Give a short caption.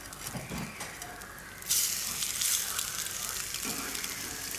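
Fried eggs and bacon sizzling on a hot gas griddle plate.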